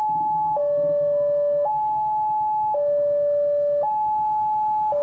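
Railway level-crossing warning alarm sounding a loud two-tone high-low signal, each tone held about a second, warning that a train is approaching.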